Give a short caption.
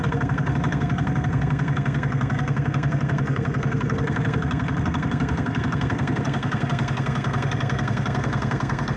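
Small fishing boat's engine idling with a slow, even knock.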